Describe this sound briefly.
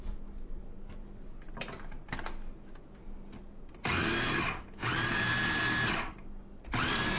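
Food processor motor running in three pulses.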